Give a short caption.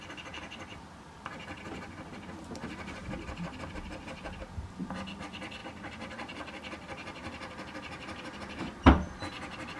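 A coin scraping the latex coating off a paper scratch-off lottery ticket on a wooden table, in steady rapid strokes.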